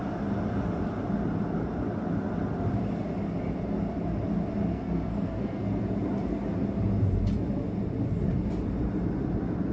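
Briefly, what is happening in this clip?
Electric train of the Bernina line running over the rails.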